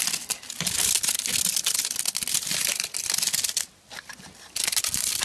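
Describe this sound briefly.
A cicada caught in an insect net gives a harsh, rapidly pulsing buzz.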